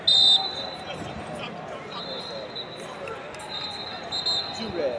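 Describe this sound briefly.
Busy wrestling-hall ambience: a crowd's distant voices and shouts over a steady din, with short high-pitched tones and sharp squeaks coming and going.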